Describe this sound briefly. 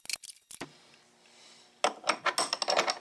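Open-end wrenches clicking and clinking against a brass hose fitting as it is tightened.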